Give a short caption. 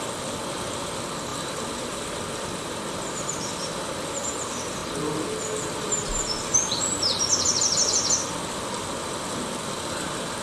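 Steady rushing noise of a bicycle rolling along a trail.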